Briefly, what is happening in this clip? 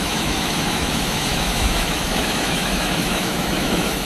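Steady hiss of high-pressure water jets spraying a tractor and backhoe during a wash, with a low hum underneath.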